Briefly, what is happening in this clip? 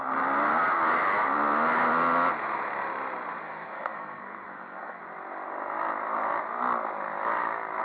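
Dirt bike engine revving up and down as it is ridden on a motocross track, its pitch climbing and dropping repeatedly with several surges of hard throttle, mixed with short knocks and rattles from the bumpy ground.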